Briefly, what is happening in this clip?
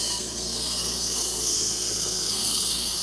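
Gyrocopter engine running, heard from the open cockpit, with a steady high whine and rushing air.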